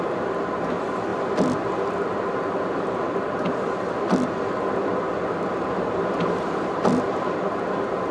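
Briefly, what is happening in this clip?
Car cruising on an expressway: steady road and engine noise with a faint constant whine.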